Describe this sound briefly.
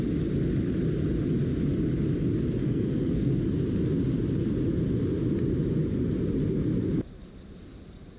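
Rushing mountain stream pouring over rocks: a loud, steady roar, heaviest in the low end.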